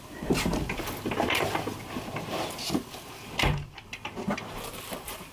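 Someone rummaging among stored things, with rustling and light knocks, heard from a few metres off in a small room. One sharper knock about three and a half seconds in is the loudest sound.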